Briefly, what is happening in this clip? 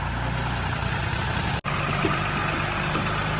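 Diesel tractor engines running under load in a tug-of-war pull.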